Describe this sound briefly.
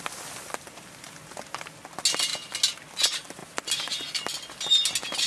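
Clothing and glove rustling as a hand reaches for and grips a Coleman Northstar gas lantern, with a couple of light metallic clinks from the lantern's wire handle. Small scattered taps sound throughout.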